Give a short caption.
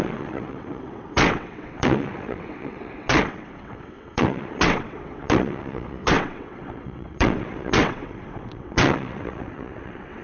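A 25-shot, 38 mm firework cake (Funke Sweden Colosso Triple-Gold) firing.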